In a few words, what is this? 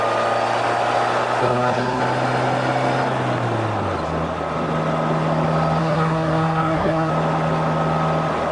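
car engine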